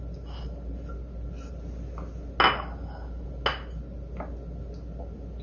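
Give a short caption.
A wooden spoon knocking and scraping against a ceramic plate and an earthenware ttukbaegi pot while pollock roe is scraped into beaten egg. It is a handful of separate knocks.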